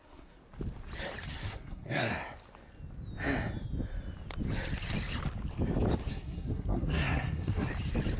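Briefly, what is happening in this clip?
Wind buffeting the microphone over the wash of surf on the rocks, with several short rushes of water breaking through.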